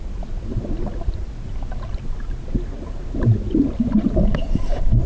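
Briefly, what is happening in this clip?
Underwater sound picked up by a camera in its housing.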